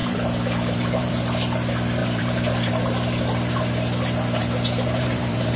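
Water running and trickling steadily in an aquaponics system, with a steady low hum underneath.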